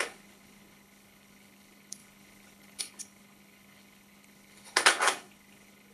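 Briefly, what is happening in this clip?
Short clicks and rustles from hands handling a metal snap swivel and monofilament fishing line while tying it on, in four brief bursts.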